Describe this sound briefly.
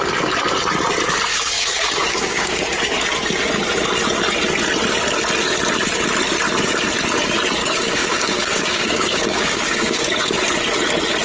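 Water running and splashing steadily.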